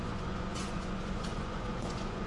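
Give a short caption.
Tractor engine idling steadily with a low, even hum.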